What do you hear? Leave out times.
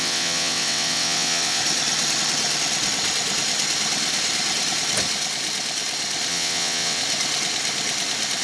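Car engine breathing through an unfiltered Weber 40 IDF twin-choke carburettor, heard at the open intake.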